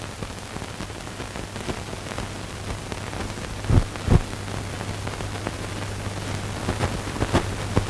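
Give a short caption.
Steady hiss and low hum of a soundtrack with no recorded sound.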